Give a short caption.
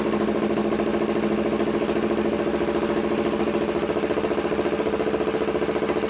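Kawasaki Vulcan S 650's parallel-twin engine breathing through a new Danmoto Highwayman aftermarket full exhaust, started for the first time.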